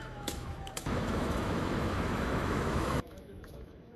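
Rushing wind and road noise on the microphone of a moving electric scooter, loud from about a second in and cutting off suddenly after about three seconds. Before it, a faint steady whine and two sharp clicks.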